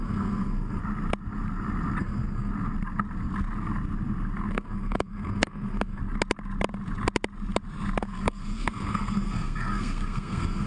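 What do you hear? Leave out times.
Ride noise from an action camera on a mountain bike in heavy rain.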